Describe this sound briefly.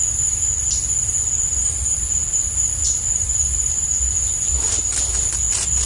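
Insects calling in a steady, continuous high-pitched drone.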